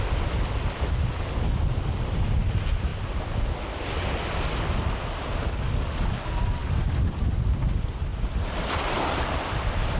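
Wind buffeting the microphone over the rush of sea water along a sailing yacht's hull, with louder washes of spray and bow wave a few times, the loudest near the end.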